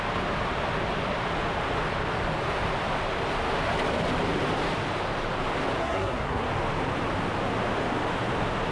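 Steady rush of water and sliding noise as a rider goes down an enclosed water-slide tube and into the water-filled run-out lane. The sound swells briefly about three and a half seconds in.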